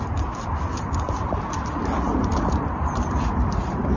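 Light handling sounds of a cloth wiping a reacher stick dry, with a few small ticks and taps, over a steady outdoor background hiss.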